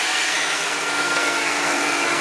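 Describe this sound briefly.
Festool Precisio CS 50 table saw running and ripping a wooden baseboard lengthwise: a steady whine of the blade cutting through the wood.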